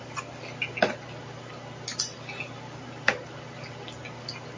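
Close-up mouth sounds of a person chewing food: scattered faint wet clicks and smacks, the sharpest about three seconds in.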